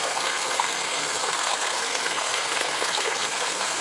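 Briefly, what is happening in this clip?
Stream water running and trickling steadily through a rocky channel.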